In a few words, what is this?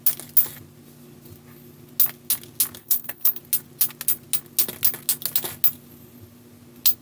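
flint knapping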